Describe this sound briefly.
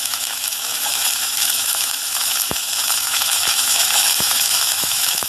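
Shallots, curry leaves and dried red chillies frying in hot oil in a pot: a steady sizzle with scattered pops and crackles.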